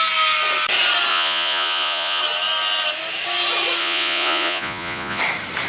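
Angle grinder cutting through the wall of a metal barrel: a loud, steady hiss with a whining motor tone. About five seconds in it gives way to a quieter, rougher sound.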